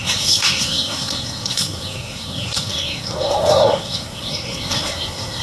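Thin bamboo strips clicking and rustling against one another and the wooden table as the spokes of a woven basket base are pressed and tucked, a few sharp ticks in all. Faint bird chirps sound in the background, and a short low call comes just past the middle.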